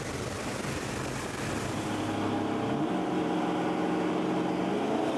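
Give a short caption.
V8 street cars accelerating hard at wide-open throttle during a roll race, heard from inside one of the cars.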